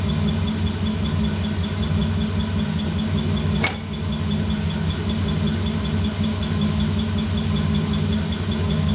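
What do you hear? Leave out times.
Ford 347 cubic inch V8, a bored and stroked 302 block, idling steadily.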